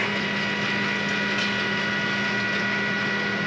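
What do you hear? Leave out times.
Rice mill machinery running steadily: a loud, even mechanical din with a low hum and several constant high whining tones.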